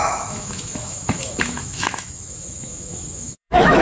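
Crickets trilling in one steady high note, with a few faint clicks and shuffles underneath. Near the end the sound cuts out for a moment and a much louder noisy sound takes over.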